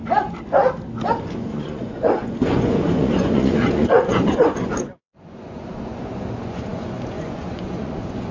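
German Shepherd military working dog giving short, high yips and whines in quick succession. These give way to a louder rush of noise that cuts off suddenly about five seconds in, followed by a steady low hum.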